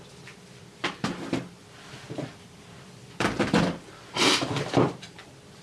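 Cameras being packed back into a box by hand: a few short knocks about half a second in, then a louder run of clunks and a rustle about three to four and a half seconds in.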